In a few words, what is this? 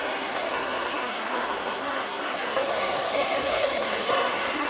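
heater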